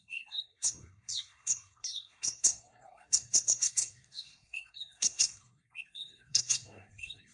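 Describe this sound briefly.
Caged male kolibri ninja (a sunbird) singing continuously.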